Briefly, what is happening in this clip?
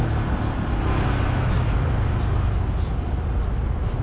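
Yamaha M-Slaz single-cylinder motorbike engine running on the move, its pitch wavering with the throttle, over steady road and traffic noise.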